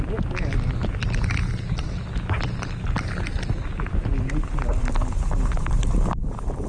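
Wind rumbling on the microphone in steady rain, with many irregular sharp ticks of raindrops striking close by.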